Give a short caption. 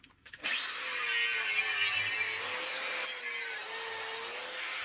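Metalworking on rectangular steel tube clamped in a bench vise. After a quiet start come loud rasping strokes.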